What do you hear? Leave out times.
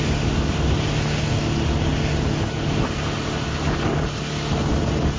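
Motorboat engine running steadily while the boat is under way, a constant hum under a rushing wash of wind and water.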